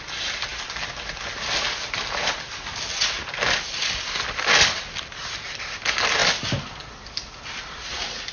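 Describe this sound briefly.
Bible pages being leafed through, a faint string of irregular paper rustles and crinkles.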